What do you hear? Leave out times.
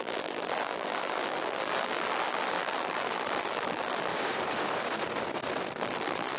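Steady rush of wind over the microphone of a camera carried by a skier going fast downhill, mixed with the skis running over the snow.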